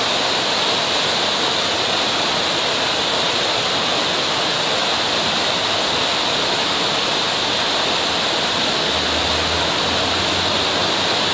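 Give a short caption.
The Hinterrhein river rushes over boulders as steady whitewater.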